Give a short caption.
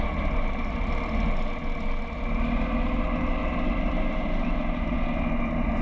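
Motorcycle engines running steadily while riding in a group, heard from a bike-mounted camera.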